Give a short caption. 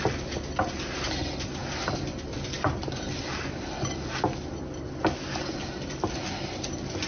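Hands mixing ground turkey, breadcrumbs and grated Parmesan in a glass bowl: faint, irregular squishes and soft clicks as the still-dry meat mixture is kneaded and pressed.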